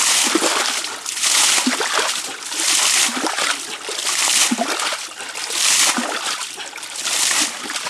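Muddy water bailed by hand with a pot out of a dug spring pit and thrown aside, splashing in a steady rhythm: about seven scoops, one every second and a half. The pit is being cleared of silt so the buried spring water can rise again.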